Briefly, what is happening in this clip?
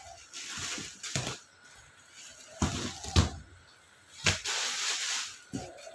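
Handling noises from a wire bird-cage frame being moved about: scattered knocks and clicks with short scraping rustles between them.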